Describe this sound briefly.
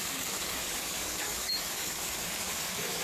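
Freshly added julienned carrots sizzling in hot oil and meat in a plov cauldron (kazan), the hiss slowly getting quieter as the carrots start to cook down. A few brief clicks come later on.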